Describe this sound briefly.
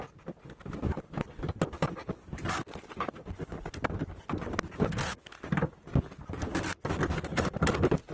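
Rapid, irregular clicks, knocks and scrapes of a BoxLink bed cleat and its mounting hardware being handled and fitted into the mounting slot in the pickup bed wall.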